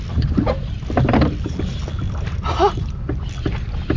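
Water lapping against a fishing kayak's hull under a steady low wind rumble, with scattered light clicks and knocks from the spinning rod and reel as a hooked fish is played.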